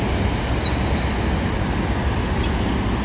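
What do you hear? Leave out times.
Steady road traffic noise from cars on the busy road below, with wind rumbling on the phone's microphone.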